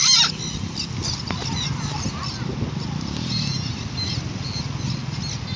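Parrots squawking: one loud, harsh squawk right at the start, then fainter calls now and then over a steady low rumble.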